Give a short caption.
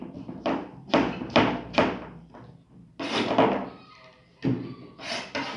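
Large kitchen knife cutting a potato into finger cuts on a plastic cutting board.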